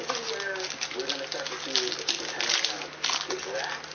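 Foil wrapper of a hockey card pack crinkling and being torn open by hand in quick, crackly bursts, with a faint voice underneath.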